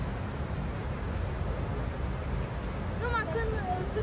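Steady rushing of the Rhine Falls waterfall and the fast river below it, heaviest in the low range. A person's voice is heard briefly near the end.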